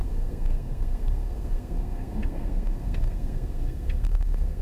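Low steady rumble of a car's engine and tyres heard from inside the cabin while driving, with a few faint scattered ticks.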